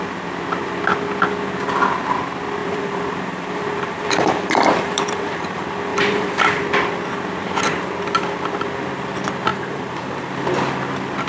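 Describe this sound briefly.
Handling noise: scattered clicks, knocks and rubbing of a metal part and clothing close to the phone.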